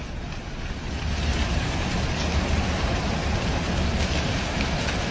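Gusting wind rushing and rumbling on the phone's microphone, building about half a second in, with dry leaves scraping and skittering over the asphalt as a small whirlwind stirs them up.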